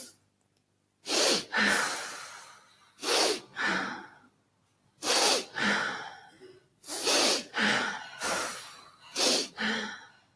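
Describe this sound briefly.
Forceful, rhythmic human breathing.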